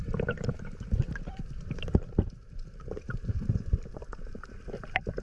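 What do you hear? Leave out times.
Underwater sound heard through a camera housing: gurgling bubbles that swell now and then, with many scattered clicks and muffled knocks over a low rumble.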